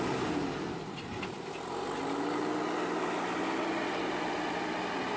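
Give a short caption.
JCB backhoe loader's diesel engine running under load as the front bucket pushes and levels soil.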